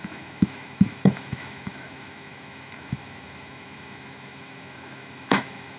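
Scattered computer clicks over a faint steady hum: a loose run of clicks in the first two seconds, two more about three seconds in, and one louder click about five and a half seconds in.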